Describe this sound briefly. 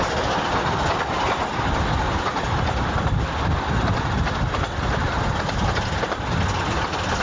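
Ravenglass and Eskdale Railway 15-inch-gauge steam locomotive pulling away, its exhaust beats quickening steadily.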